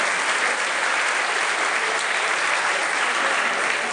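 Audience applauding steadily: dense clapping.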